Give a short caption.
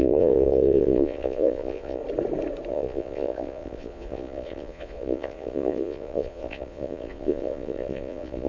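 Underwater sound picked up through a camera's waterproof housing: a muffled, steady water hum.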